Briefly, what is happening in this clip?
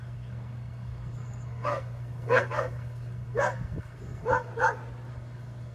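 A dog barking.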